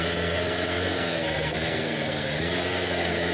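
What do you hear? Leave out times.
Diesel engine of an LKT Turbo forestry skidder running while its front blade pushes earth and stones. The engine note dips and recovers several times.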